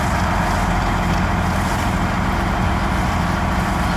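Boat engine running steadily under way, a constant low rumble mixed with wind and water rush.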